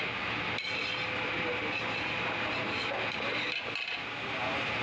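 Metal tongs and a steel ladle clicking and scraping against a stainless steel pan as pasta and sauce are served out: a sharp click about a second in, then a few more near the end. A loud, steady rushing noise runs underneath.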